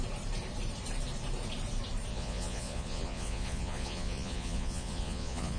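Steady rushing background noise, with a faint knock about five and a half seconds in.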